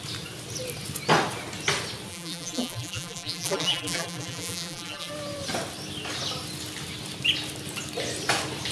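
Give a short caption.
Outdoor ambience with many scattered sharp clicks and short chirps.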